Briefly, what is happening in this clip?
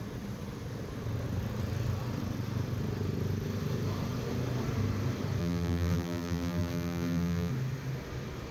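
Riding a motorbike through traffic on a wet road: a small engine running steadily under the hiss of tyres on wet tarmac, with other motorbikes and cars around.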